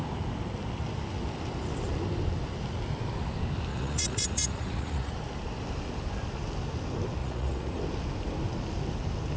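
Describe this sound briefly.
Wind buffeting the microphone, a steady low rumble.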